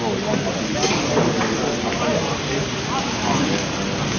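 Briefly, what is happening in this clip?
Steady hiss of rain falling, with people shouting and calling out at intervals.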